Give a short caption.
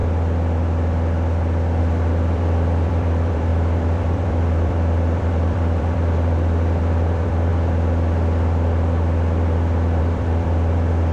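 Cessna 172's piston engine and propeller droning steadily at constant power, a deep hum with fixed higher tones above it and no change in pitch.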